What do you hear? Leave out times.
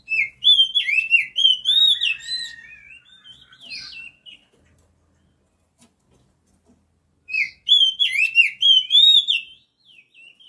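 Oriental magpie-robin singing.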